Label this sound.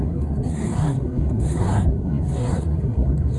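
crayon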